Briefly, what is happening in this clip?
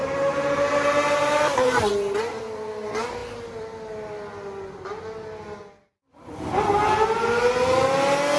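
Kawasaki ZX-25R's 250 cc inline-four through a Leo Vince GP Corsa Evo short full-system exhaust, revving up under way with the pitch climbing and dropping back at each gear change.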